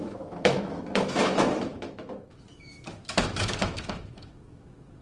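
Loud knocking and thudding in two bursts: a sudden clatter of bangs lasting about two and a half seconds, then a shorter burst of thuds a little past the middle.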